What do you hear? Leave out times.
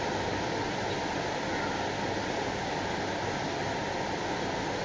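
Thunderstorm: a steady wash of rain and wind noise.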